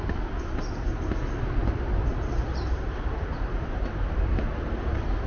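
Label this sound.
bird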